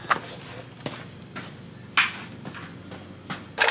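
A few light clicks and clinks of tools and hardware being handled, with a denser clatter near the end.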